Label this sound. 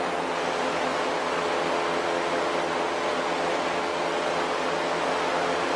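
airboat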